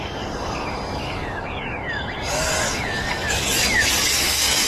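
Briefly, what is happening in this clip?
Small birds chirping over a faint outdoor background.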